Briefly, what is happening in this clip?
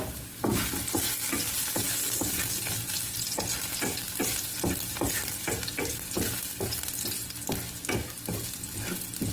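Chopped garlic sizzling in hot oil in a pan, stirred and scraped with a wooden spatula, with frequent knocks of the spatula against the pan.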